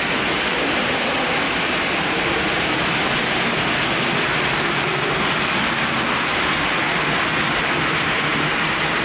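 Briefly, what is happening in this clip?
H0-scale model train running past.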